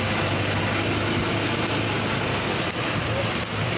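Engine of a small open-sided canopy vehicle running steadily on the move, a constant low hum with road and wind noise.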